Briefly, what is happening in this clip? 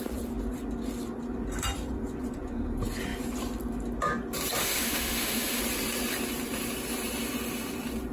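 Scattered light clinks and taps of a stainless steel pot and a small steel bowl as handfuls of rose petals are laid around the bowl's edge.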